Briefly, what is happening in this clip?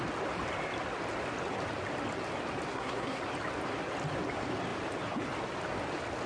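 River water flowing steadily over rippled shallows, an even rushing hiss with a few faint ticks.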